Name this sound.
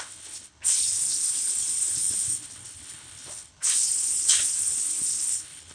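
spray gun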